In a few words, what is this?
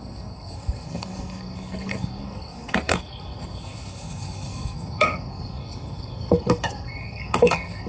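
kitchen utensils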